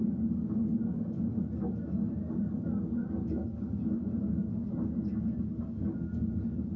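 A steady low mechanical rumble with a constant hum, unbroken throughout.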